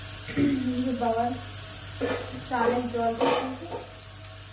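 A quiet, indistinct voice in a few short phrases over a steady hiss, with one sharp clack about three and a half seconds in.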